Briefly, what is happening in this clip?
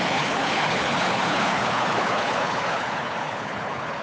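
A fast express passenger train passing through the station.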